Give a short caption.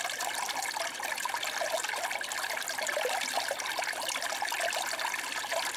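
Small stream babbling and trickling steadily, with a constant flicker of small gurgles.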